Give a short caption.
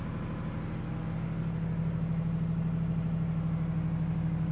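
Steady low hum of running machinery with a fast, even pulse; no starter cranking is heard.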